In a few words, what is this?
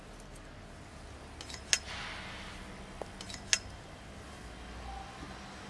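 test lead clips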